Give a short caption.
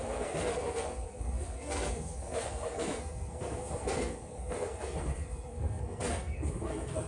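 Sotetsu electric commuter train running at speed, with a steady low rumble and wheels clacking over rail joints and points, heard from inside the front car.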